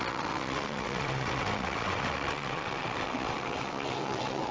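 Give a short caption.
The engine driving an old Frick circular sawmill runs at a steady speed with the big circular blade spinning free, no wood being cut.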